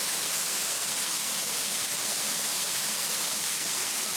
Walking Holme Bilberry Sinkhole
Hovering in the centre of the sinkhole.
Kirklees, UK, 19 April 2011, 11:30